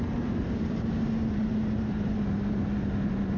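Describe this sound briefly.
2019 Honda CB650R's inline-four engine with an Akrapovic titanium exhaust, running steadily at high road speed, heard from on board over heavy wind rush.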